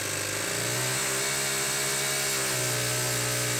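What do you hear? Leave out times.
Toyan FS-S100 single-cylinder four-stroke model engine running loaded by a wooden Prony brake clamp.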